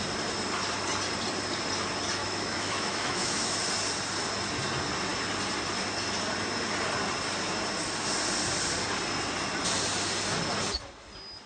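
Automatic film-cutting machine running: a steady mechanical rumble of rollers and drives with a constant low hum and a thin high whine, dipping briefly near the end.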